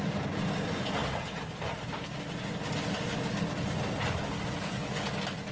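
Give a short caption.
Compact tractor engine running steadily under load while a tractor-drawn side-discharge mulcher shreds prunings and cover crop, with scattered cracks and crunches of wood being chopped.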